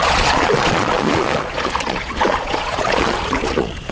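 Water splashing and sloshing as a musky thrashes in a landing net beside the boat while hands work in the water to grab it. The splashing is heaviest in the first second or so, with another splash about two and a half seconds in.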